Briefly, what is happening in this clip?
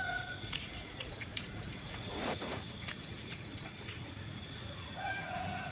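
Insects trilling outdoors in a steady, rapid, even pulse, with birds chirping now and then.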